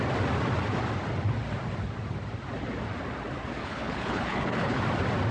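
Ocean surf washing: an even rushing noise that dies down about two seconds in and swells again toward the end.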